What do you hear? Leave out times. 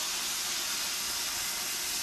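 Plasma cutter cutting through a steel cross member of a truck body: a steady, loud hiss of the arc and its air jet, unbroken throughout.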